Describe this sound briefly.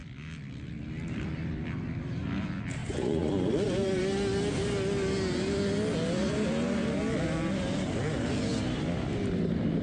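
A field of off-road dirt bikes revving at a race start.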